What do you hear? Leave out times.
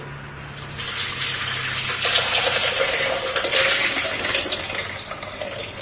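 Hot broth soup with kale and beans poured from a stockpot into a slow cooker.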